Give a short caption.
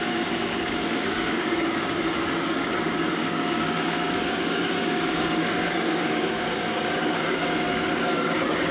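iClebo Arte robot vacuum running in spot mode: a steady whir of its suction motor and brushes on a wooden floor, with a faint steady whine.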